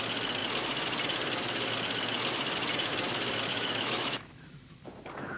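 A vehicle engine running with a steady mechanical noise, cut off abruptly about four seconds in. A quieter, different noise follows near the end.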